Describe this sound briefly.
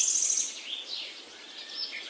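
Songbird singing: rapid chirps and trills in repeating phrases over a steady hiss.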